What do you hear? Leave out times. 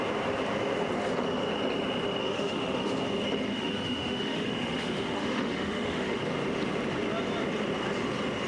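Motorized sugarcane juice press running steadily as cane stalks are fed between its steel rollers.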